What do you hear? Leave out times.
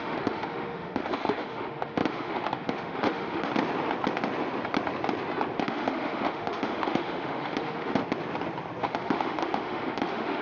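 Fireworks display: aerial shells bursting in the sky, a continuous run of many sharp bangs close together without a pause.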